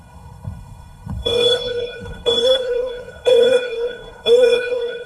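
Start clock's countdown beeps for a track cycling start: short beeps of one steady pitch, one each second, starting about one and a half seconds in. They count down the final seconds before the rider is released from the start gate.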